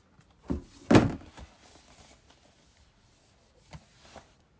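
A cardboard shoe box being handled: two thumps about a second in, the second much louder, then faint light knocks and rubbing.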